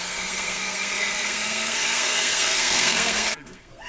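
Hamilton Beach electric hand mixer running steadily, its beaters churning thick, warm cheese curds, then switched off about three and a half seconds in.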